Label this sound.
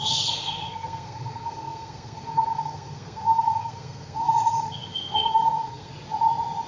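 bird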